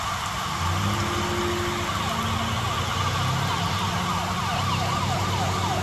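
Emergency-vehicle siren on a fast yelp, sweeping quickly and repeatedly in pitch, growing clearer about halfway through, over a low steady hum.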